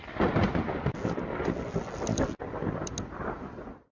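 A loud rumbling noise with a hiss over it, broken by a brief dropout about two and a half seconds in and cutting off abruptly at the end.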